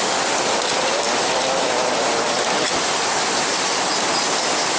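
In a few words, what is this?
hammer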